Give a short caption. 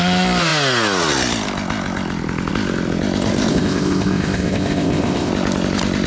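Stihl two-stroke chainsaw being pull-started.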